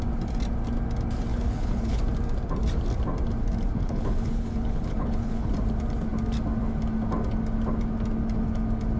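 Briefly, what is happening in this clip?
Front-load garbage truck running steadily with a low rumble and scattered knocks.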